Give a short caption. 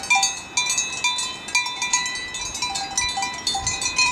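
Cowbells on grazing cows clanking irregularly as the animals move, several bells of different pitches.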